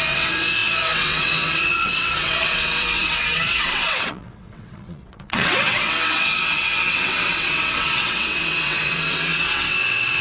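Electric power saw cutting through a wooden siding board to cut out a traced window opening. It runs steadily, stops about three and a half seconds in with its motor winding down, starts again about a second later and cuts on until near the end, where it winds down again.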